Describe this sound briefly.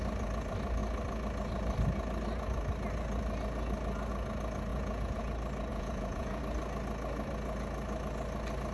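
A folding-hardtop convertible idling steadily while its retractable hard roof folds back into the boot.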